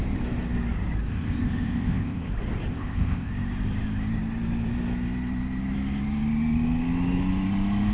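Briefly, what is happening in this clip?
Triumph Tiger 800 XCA's three-cylinder engine pulling the bike along a gravel track.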